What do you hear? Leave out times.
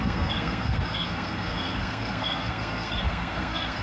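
Steady background hiss with rhythmic, insect-like high chirping.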